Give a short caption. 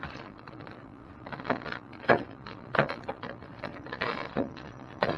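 Vinyl soffit panels being handled and pushed into place, an irregular string of sharp plastic clicks, knocks and snaps.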